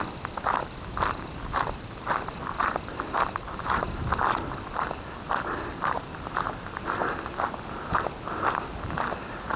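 Footsteps on a gravel track at a steady walking pace, about two steps a second, faint.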